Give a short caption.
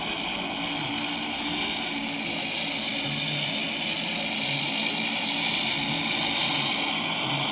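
Large radio-controlled scale model of a Transall C-160 taxiing on its two propeller engines: a steady propeller drone.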